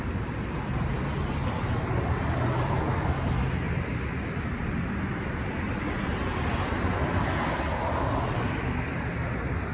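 Street traffic noise: a steady rumble of passing cars, swelling and fading twice as vehicles go by.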